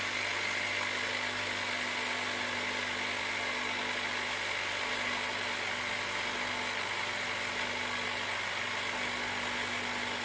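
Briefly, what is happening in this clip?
Hand-held stick blender blending a thin chocolate sauce in a plastic measuring jug. It starts in a series of quick on-off bursts.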